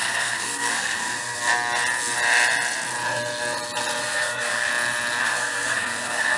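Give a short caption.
Corded electric dog clippers running with a steady buzz as they shave the fur on a small dog's head.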